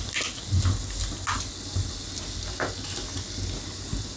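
A silicone spatula stirring thick yogurt and gram-flour gravy in a metal kadai over a very low flame: a few faint, short scrapes and dabs against the pan.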